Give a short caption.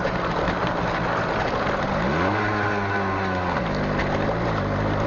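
Small two-stroke single-cylinder motorcycle engine running steadily.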